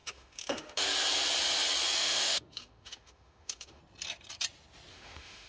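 A power tool runs steadily for about a second and a half, undoing the connecting-rod cap bolts on number 3 cylinder of an Isuzu 6BG1T diesel, with sharp metallic clinks of tools and parts before and after it.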